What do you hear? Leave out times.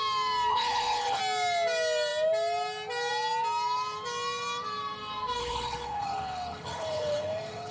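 Fire engine siren on a water carrier.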